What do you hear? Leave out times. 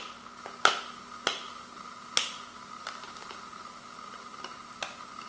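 Sharp plastic clicks from a Blu-ray case being handled as fingers press the disc's centre hub, about eight in all at uneven intervals.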